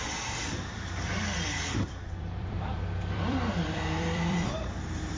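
Steady low drone of a shrimp trawler's diesel engine and deck machinery as the net bag is hoisted, with wavering tones and a sharp knock about one and a half seconds in.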